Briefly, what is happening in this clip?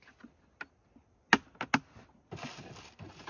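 Food containers and packaging being handled and set down on a plywood fold-down tailgate table.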